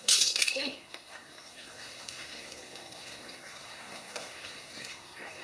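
Plastic toy race-track pieces being handled and fitted together: a brief loud scrape about half a second in, then faint knocks and clicks over a steady low hum.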